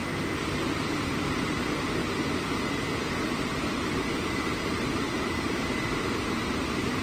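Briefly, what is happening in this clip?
WashTec SoftCare² Pro rollover car wash's drying blowers running steadily, a continuous rush of air with a faint steady whine.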